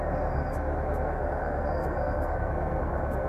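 Carbureted car engine idling steadily, heard from inside the cabin. It runs on 80-octane petrol that the owner blames for its stalling and valve knock.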